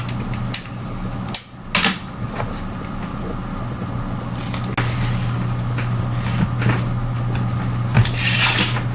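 Rolled paper and a paper model being handled: scattered short crinkles and taps as a paper ring is pushed into place in a paper rifle stock, with a longer rustle near the end. A steady low hum sits underneath.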